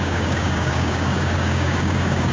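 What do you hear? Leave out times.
Small open motorboat's engine running steadily with a constant low hum, over the wash of water along the hull.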